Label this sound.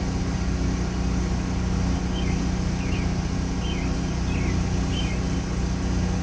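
EV charger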